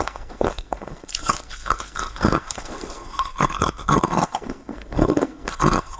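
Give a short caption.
Close-miked crunching and chewing of crisp blue swirled cookies. The bites come as a dense run of crackles and clicks, with short wetter chewing sounds in between.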